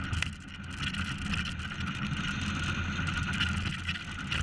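Engineless soapbox cart rolling fast downhill, heard from on board: a steady low rumble of the wheels on asphalt with rattling from the cart. There is a sharp knock about half a second in and a louder one near the end.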